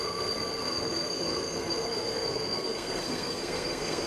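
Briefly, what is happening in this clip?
Inside a New York City subway car (R62A, 1 train) running through a tunnel: a steady loud rumble and clatter of wheels on rail.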